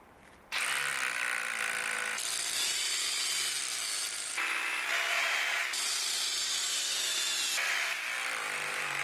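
DeWalt DCH263 18V cordless SDS-Plus rotary hammer drilling down into concrete with a 10 mm bit in hammer-drill mode. It starts about a second in and runs steadily, changing in tone a few times, and goes in with little effort.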